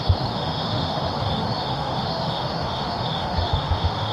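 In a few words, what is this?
insects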